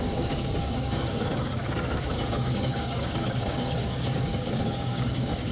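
Boeing Vertol 107 tandem-rotor helicopter hovering low just before touchdown: a steady low drone of rotors and engines.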